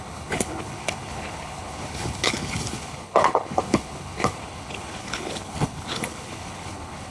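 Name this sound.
skittles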